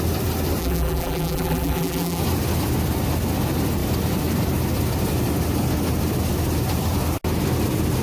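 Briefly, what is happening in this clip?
International Harvester 321 combine harvester running steadily while cutting wheat, its engine and machinery heard from the open operator's platform as a loud, even drone.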